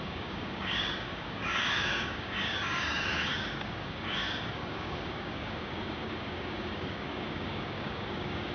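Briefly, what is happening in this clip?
A crow calling.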